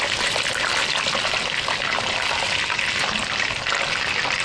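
Chicken fat and skin frying in hot lard in a clay pot: a steady sizzle full of small pops and crackles as the fat renders out.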